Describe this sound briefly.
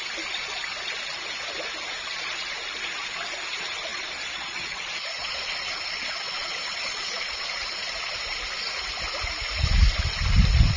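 A stream flowing steadily.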